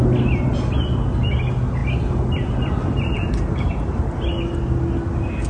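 Small backyard songbirds chirping, a quick string of short high chirps, two or three a second, that stops about four and a half seconds in. A steady low hum and rumble runs underneath.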